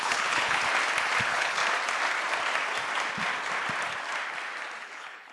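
An audience applauding, with a dense patter of many hands clapping that fades out near the end.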